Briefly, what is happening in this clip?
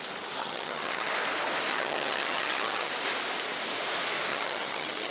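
Black Sea surf breaking and washing ashore, a continuous rushing noise that swells with each wave.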